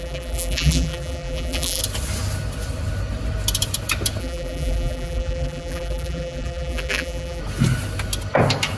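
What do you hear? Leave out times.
Scattered metallic clicks and clinks of a hand tool tightening the bolts of a newly fitted water pump.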